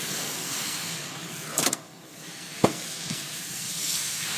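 Two clunks from the second-row seat's slide-and-latch mechanism, about a second apart, the second a sharp click, over a steady hiss.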